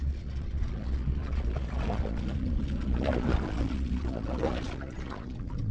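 Water splashing and churning among lily pads around the middle, as a snakehead strikes a topwater frog lure, over a steady low rumble of wind on the microphone.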